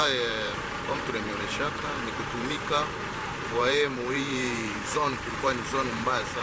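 A man speaking, over the engine noise of street traffic; a motorcycle goes past near the end.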